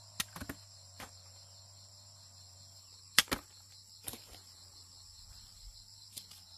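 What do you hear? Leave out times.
Steady chirring of insects.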